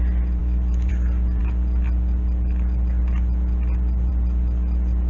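Steady low hum with a few faint, scattered light ticks and taps.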